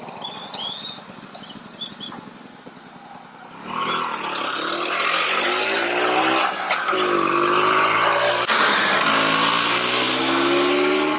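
Vespa 125 ET3 scooter's single-cylinder two-stroke engine coming into earshot about three and a half seconds in and growing louder as it approaches, its pitch rising and falling several times. It cuts off suddenly near the end.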